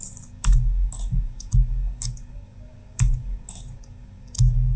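Irregular clicking of a computer mouse and keyboard, about ten clicks at uneven gaps, each with a dull knock. The loudest come about a second in and near the end.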